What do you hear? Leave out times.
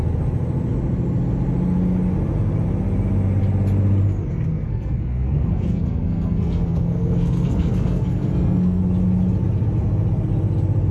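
Cummins ISX15 inline-six diesel in a Peterbilt 389 pulling hard on the highway, heard from inside the cab. The engine note eases off and picks up again a few times, and a faint high whistle rises and falls over it.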